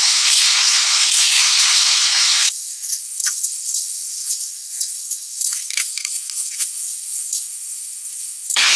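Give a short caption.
Kitchen knife working on a wooden cutting board, peeling an onion and slicing tomatoes: scattered light clicks and taps over a steady hiss.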